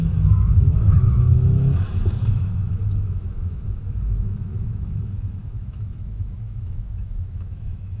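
2015 Subaru WRX STI's turbocharged 2.5-litre flat-four, running a Cobb cold air intake and tune, heard from inside the cabin: loud under throttle for the first two to three seconds, then dropping away as the driver lets off, leaving a low rumble as the car rolls on.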